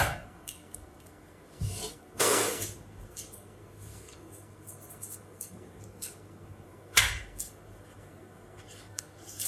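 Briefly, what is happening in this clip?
Slabs of small magnetic balls snapping onto one another as they are stacked.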